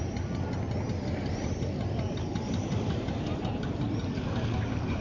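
Small tour boat's engine running at idle, a steady low hum, with repeated short high chirps above it.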